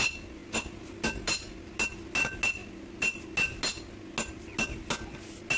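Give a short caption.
Hand hammer forging a red-hot steel blade on a railway-rail anvil.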